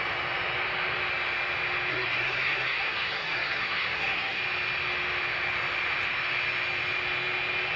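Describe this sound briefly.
Boeing 747 freighter's four jet engines running with a steady whine over a rushing noise.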